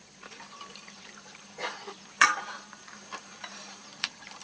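Rice beer (chubitchi) being poured from a glass bottle into metal mugs, with a faint splash of liquid and a few sharp clinks, the loudest about halfway.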